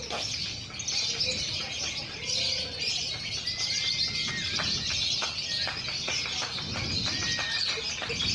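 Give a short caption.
Many lovebirds chattering at once in a dense, high, unbroken chorus, the sound of a lovebird singing contest, with a few short whistled notes standing out above it.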